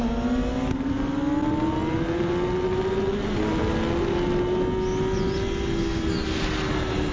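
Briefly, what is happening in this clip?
Sport motorcycle engine accelerating hard.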